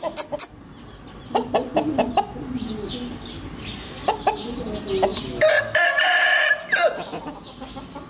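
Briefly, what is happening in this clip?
Roosters crowing.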